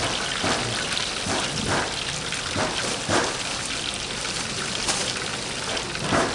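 Chicken deep-frying in hot oil: a steady, dense crackling sizzle with a few louder clicks.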